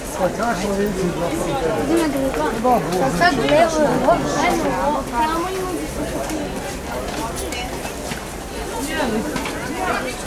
A Soundwalk through Đeram Market in Belgrade